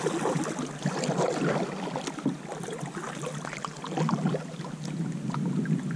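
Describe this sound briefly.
Kayak paddle strokes: the blade swishing and splashing through the water in uneven surges, with a few sharp knocks along the way.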